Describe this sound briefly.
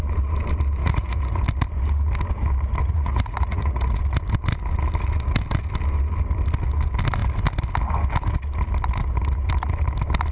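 Mountain bike ridden over a dirt singletrack trail, heard through a handlebar-mounted camera: a steady low rumble with constant clicks and rattles as the bike and camera mount jolt over the bumps.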